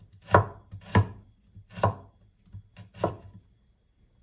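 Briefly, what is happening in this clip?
Kitchen knife cutting broccoli on a cutting board: scattered knocks of the blade against the board.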